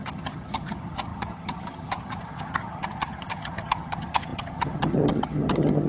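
A horse's hooves clip-clopping on asphalt at a walk, a quick, even run of sharp hoofbeats. A louder low rumble swells in over the last two seconds.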